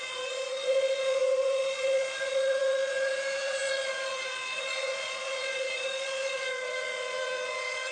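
Table-mounted router running at a steady high-pitched whine while a round-over bit cuts the edge of a plywood piece fed against it, with a rubbing, rasping cutting noise under the whine.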